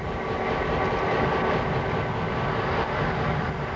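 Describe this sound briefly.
EMD GP-9 diesel-electric locomotive running at idle: a steady engine drone with a constant whine over it.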